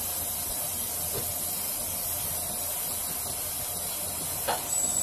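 EM-Smart fiber laser marking machine engraving a metal coin, a steady hiss. A thin high-pitched whine joins it near the end.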